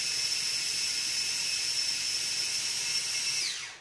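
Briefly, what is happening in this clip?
Electric mini food chopper grinding fresh red chili peppers into a paste. After a few clicks as the motor head is set on the bowl.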